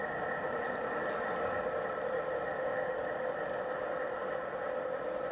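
Gauge 1 (1:32) model freight train with several diesel locomotives running slowly past, a steady, even mechanical hum.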